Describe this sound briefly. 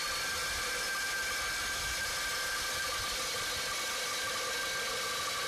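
Milwaukee Sawzall reciprocating saw running steadily at full speed with a Torch Nitrus Carbide blade cutting through a steel pipe, a constant motor whine over the grinding of the teeth in the metal. The saw is fed by its own weight alone, so the cut goes slowly.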